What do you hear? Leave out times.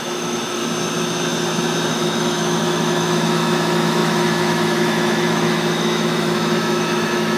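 A steady mechanical hum.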